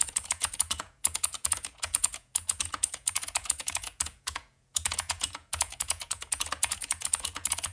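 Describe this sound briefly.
Fast typing on a Keychron K8 mechanical keyboard fitted with Keychron optical blue clicky switches.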